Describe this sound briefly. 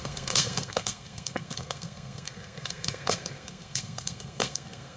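Wood campfire crackling and popping under meat grilling on the grate.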